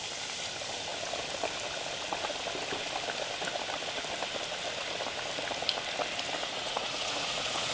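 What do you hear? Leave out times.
Battered chicken deep-frying in hot oil in a stainless steel pot: a steady sizzle with dense crackling, slowly growing louder.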